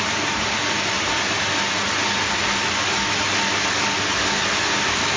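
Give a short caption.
Muller Martini Bravo Plus Amrys saddle stitcher running.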